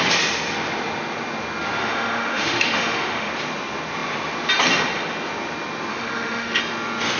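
Heavy industrial forging machine working a red-hot billet: four heavy strokes about two to two and a half seconds apart, each a sharp hit followed by a short loud rush, over a steady machinery hum.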